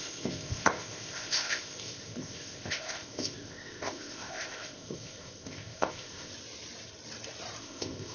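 Wooden spatula stirring an onion-tomato masala frying in oil in a wok, the oil sizzling steadily, with a few sharp taps and scrapes of the spatula against the pan.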